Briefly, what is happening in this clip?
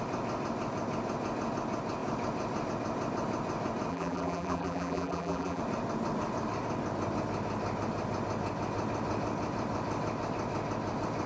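HST power car's Paxman VP185 V12 diesel engine passing and pulling away, fading, with a whine that falls in pitch.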